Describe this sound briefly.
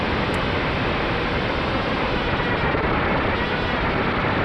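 FPV drone's electric motors and propellers in flight, heard from its onboard camera: a loud, steady noise with a motor whine that wavers in pitch as the throttle changes.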